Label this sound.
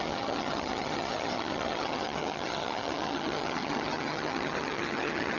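rushing water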